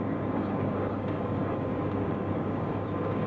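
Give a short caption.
Steady running noise of the GoldenPass Panoramic metre-gauge electric train heard from inside its front lounge: wheels on rails and the car's rumble, with a thin steady tone above it.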